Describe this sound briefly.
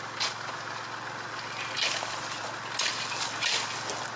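A steady engine drone, with short sharp clicks scattered irregularly over it.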